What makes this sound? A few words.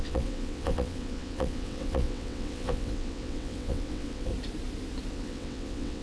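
smartphone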